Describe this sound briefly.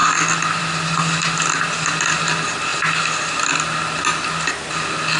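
Scattered small clicks and taps over a steady low hum.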